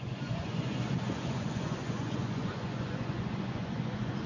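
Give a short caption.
Steady city street traffic noise, a low rumble of car engines.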